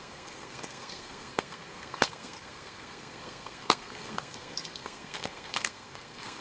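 Sharp clicks and knocks as a fabric pouch's clip is fitted onto the edge of a metal camp table: about five separate snaps, the loudest about one and a half seconds in, over a steady hiss.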